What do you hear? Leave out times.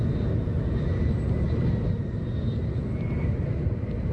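Steady cabin noise of a 700 Series Shinkansen running at speed on the viaduct: a continuous low rumble and rush of wheels and air, with a faint high tone drifting in and out.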